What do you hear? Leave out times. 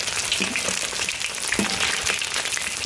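Pieces of hairtail pan-frying in hot oil in a wok, sizzling steadily with fine crackles, with a few knocks of the spatula against the wok.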